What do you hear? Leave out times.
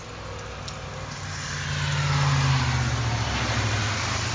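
Vehicles passing on a wet road over a steady hiss of rain.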